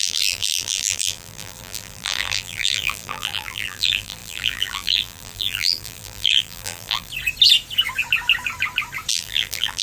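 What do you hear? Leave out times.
Budgerigar warbling and chirping.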